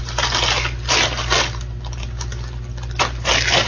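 Plastic packaging crinkling and rustling in irregular bursts as it is handled, with the loudest crackles about a second in and again near the end.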